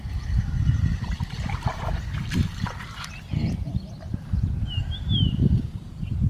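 Small tilapia splashing at the pond's surface as it is reeled in and swung out of the water, over a low rumble. A bird chirps a few times about four and a half seconds in.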